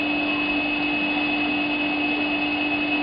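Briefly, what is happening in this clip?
A dental laser's steady high-pitched emission tone, beeping continuously while the laser fires at the gum.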